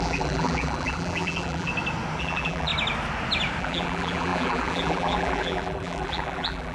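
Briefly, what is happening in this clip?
Northern mockingbird singing: quick groups of short, high notes, each phrase repeated several times before it switches to another, with brief pauses between.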